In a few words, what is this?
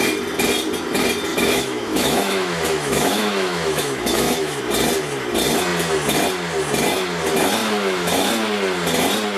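motorcycle engine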